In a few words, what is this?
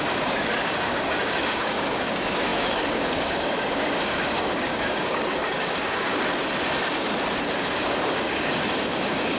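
freight train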